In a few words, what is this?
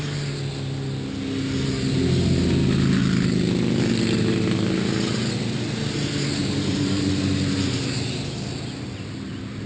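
engine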